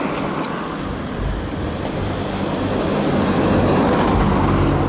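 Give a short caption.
A car driving past on the street.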